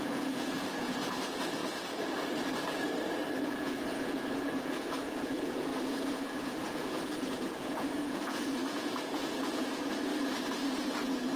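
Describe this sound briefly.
Passenger train coach running at speed, heard from inside the carriage: a steady rumble of steel wheels on the rails with a faint steady high whine and a few scattered clicks from rail joints.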